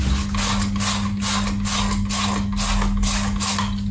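Plastic trigger spray bottle pumped rapidly, about ten quick squirts at roughly three a second, each with a short hiss of spray and a click of the trigger.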